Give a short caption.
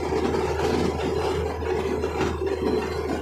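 Truck engine running with a steady low hum, heard from inside the cab, under a continuous loose rattling and scraping as the truck jolts over a rough dirt road.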